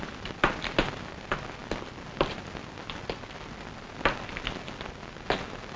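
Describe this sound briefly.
Footsteps of several people walking on a hard floor.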